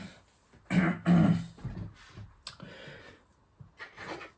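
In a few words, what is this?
voice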